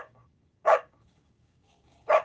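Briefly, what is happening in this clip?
A dog barking.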